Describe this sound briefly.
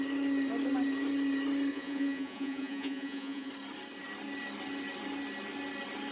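Electric meat grinder running with a steady motor hum as meat is pushed down its feed tube with a pusher.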